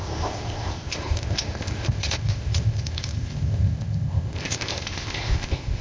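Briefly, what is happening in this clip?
Scattered sharp clicks and crackles of twigs, dead leaves and wet mud being handled among mangrove roots while a crab burrow is dug open.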